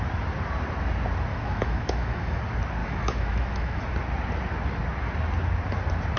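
Pickleball paddles striking a hard plastic ball: about five sharp, irregular pops, the loudest a little past three seconds in, over a steady low rumble.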